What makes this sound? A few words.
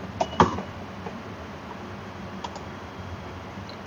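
computer keyboard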